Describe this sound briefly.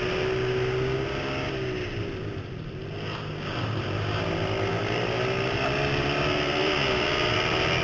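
Mini supermoto pit bike's small single-cylinder four-stroke engine, heard from the rider's helmet, revving up and dropping back again and again as the throttle is opened and closed through the corners.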